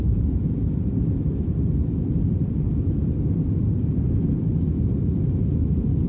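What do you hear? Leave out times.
Boeing 737-800 at takeoff thrust, heard inside the cabin over the wing: a steady, loud, low rumble of the CFM56 engines and the runway roll as the jet accelerates and lifts off.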